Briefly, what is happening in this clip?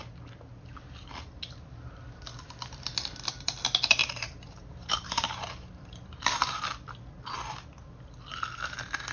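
Raw celery sticks being bitten and chewed close to the microphone.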